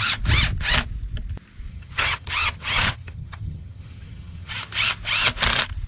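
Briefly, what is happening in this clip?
Cordless DeWalt impact driver driving screws through steel L brackets into a log.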